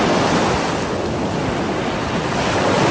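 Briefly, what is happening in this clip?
Sea waves breaking and washing up a sandy beach.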